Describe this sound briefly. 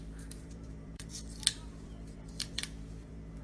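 A small kitchen knife slitting the thick, bark-like skin of a cassava root and prying the peel off the white flesh: a series of irregular, crisp cuts and scrapes, with a steady low hum underneath.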